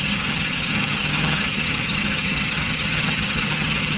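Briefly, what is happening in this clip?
Briggs & Stratton LO206 single-cylinder four-stroke kart engines running at low speed in a tight pack.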